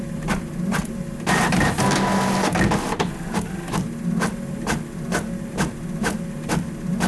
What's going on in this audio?
Inkjet printer: Print multiple pages.